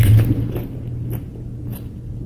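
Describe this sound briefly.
A person biting into and chewing a whole banana with its peel on.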